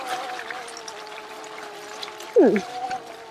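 Oset 24R electric trials bike's motor whining steadily under way, its pitch easing down slightly and then rising again near the end.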